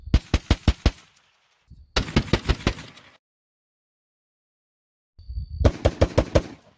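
Rapid strings of rifle shots, each a quick run of about six. The first two strings come from an 8.5-inch 300 Blackout fitted with a Griffin Armament Recce 7 suppressor and are the quieter ones. After a pause of about two seconds come two louder strings from an unsuppressed 11.5-inch 5.56 rifle.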